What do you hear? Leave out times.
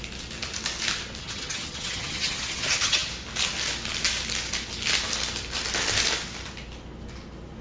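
Packaging crinkling and rustling with small irregular crackles as the power cable and laptop battery are unwrapped.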